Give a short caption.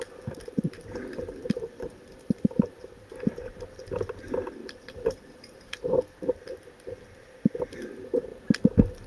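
Underwater sound through a camera housing.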